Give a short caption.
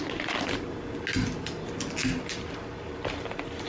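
Clear tape being pulled from a desk dispenser and torn off, with paper packaging handled and pressed down on a countertop: an irregular string of taps, clicks, rustles and short rips.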